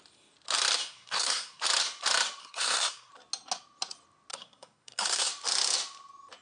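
A ratchet clicking in short repeated strokes as bolts are tightened: about five quick strokes, lighter clicks in the middle, and two more strokes near the end.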